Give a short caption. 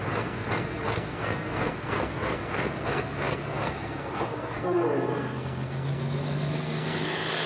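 International Harvester pulling tractor's turbocharged DT466 diesel engine building to full throttle under the load of the sled.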